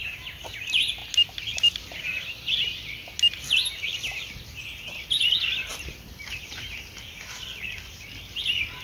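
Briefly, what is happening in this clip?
Many small birds chirping and twittering continuously.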